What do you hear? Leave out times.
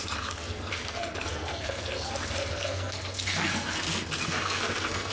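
Tap water running into a sink and splashing over a plastic vacuum dust cup as it is rinsed by hand.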